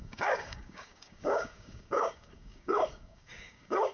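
A long-haired dog barking: five single barks, about one a second, the first the loudest.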